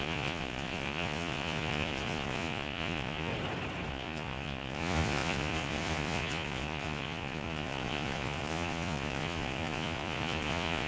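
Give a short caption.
Steady rain, heard from indoors behind a rain-streaked window.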